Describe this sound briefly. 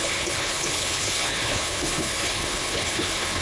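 Fresh mushrooms sizzling in hot oil in a pan with sautéed onion, garlic, ginger and tomato: a steady frying hiss with a low rumble underneath. A few faint ticks.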